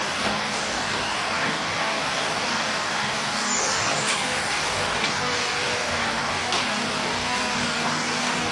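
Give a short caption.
Caterpillar 235 hydraulic excavator's diesel engine running under load as its steel bucket digs and scrapes through broken rock. Sharp knocks of rock on steel come a few times.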